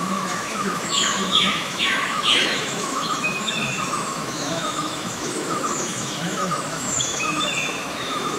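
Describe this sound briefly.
Wild birds calling in forest: scattered short chirps and whistled notes at varied pitches.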